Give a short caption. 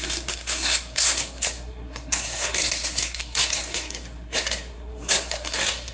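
Irregular clicks, taps and scrapes of a margarita glass being rimmed: the rim rubbed with lime and worked against a saucer of salt and sugar.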